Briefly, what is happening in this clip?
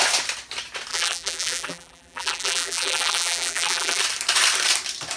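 Small cardboard toy box for a mini bobblehead being worked open by hand, its packaging rustling and crinkling.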